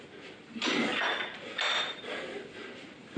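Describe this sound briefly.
A pair of metal dumbbells clinking and knocking during repeated ground-to-overhead presses.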